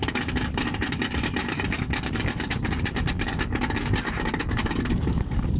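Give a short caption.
Mine train roller coaster climbing its lift hill.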